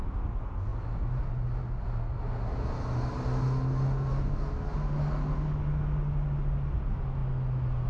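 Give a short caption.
Mazda MX-5 NA's 1.6-litre four-cylinder engine running under way, its pitch stepping up and down a few times, with road and wind noise picked up by the camera's built-in microphone in the open cabin.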